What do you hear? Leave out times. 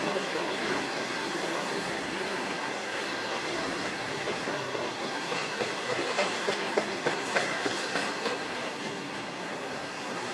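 Intermodal freight cars rolling past on steel rails: a steady wheel-on-rail rumble with a faint high wheel squeal.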